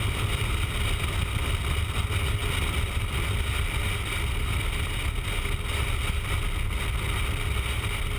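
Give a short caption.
Wind rushing over the camera's microphone on a motorcycle riding at speed, over a steady low rumble from the bike and road.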